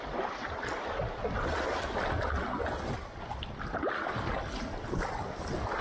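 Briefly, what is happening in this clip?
Rushing river water in a small whitewater rapid, with kayak paddle strokes splashing and wind buffeting the microphone.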